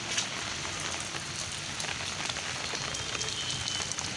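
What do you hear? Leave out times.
Steady rain falling on pavement and standing water: an even hiss dotted with scattered drop ticks.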